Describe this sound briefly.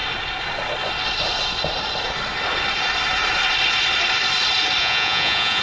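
Steam tank locomotive hauling coaches as it approaches, a steady running sound growing louder.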